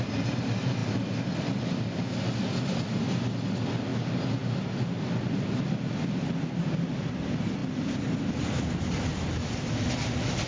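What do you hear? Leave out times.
Freight train of covered goods wagons rolling past close by: a steady, loud rumble of wheels on the rails.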